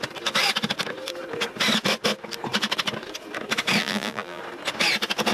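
Cordless drill driving screws through a metal drawer runner into plywood in four short bursts, each a rapid clatter of clicks and scraping.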